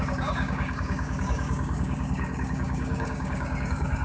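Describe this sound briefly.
Fishing boat's engine running steadily with a fast, even throb that does not change.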